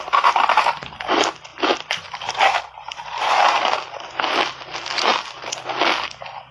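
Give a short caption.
Ice chunks coated in matcha tea powder being bitten and chewed up close: an irregular string of sharp, loud crunches and cracks, with short stretches of grinding as the ice is chewed.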